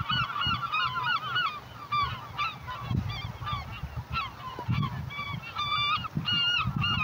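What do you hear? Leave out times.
A large flock of birds calling overhead: a dense, continuous chatter of many short overlapping calls. Irregular low thumps on the microphone come and go through it.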